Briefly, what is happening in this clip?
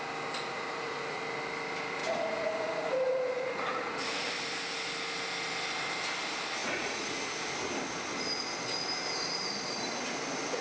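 R68A subway train departing a station.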